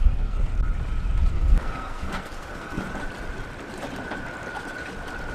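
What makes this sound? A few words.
wind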